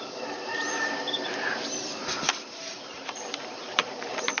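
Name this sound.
bird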